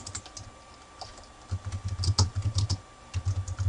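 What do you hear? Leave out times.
Typing on a computer keyboard in four short runs of keystrokes separated by pauses; the keys land with a dull low thud.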